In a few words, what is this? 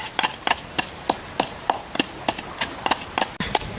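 mortar and pestle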